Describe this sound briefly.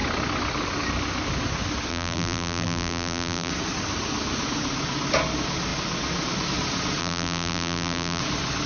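New Holland TD85D tractor's diesel engine running steadily at idle while its hydraulics tip the trailer, with the hiss of barley pouring out of the raised trailer bed.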